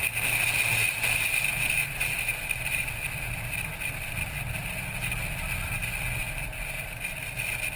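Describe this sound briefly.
Car engine running hard.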